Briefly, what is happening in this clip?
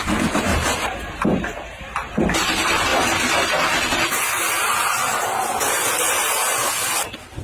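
Water spraying from a handheld shower head onto a wet dog.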